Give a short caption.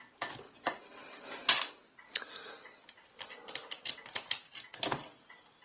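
Irregular light metallic clicks and clinks as the pinwheels of an Original-Odhner Model 239 pinwheel calculator are fed one at a time onto their shaft and knock against the neighbouring wheels.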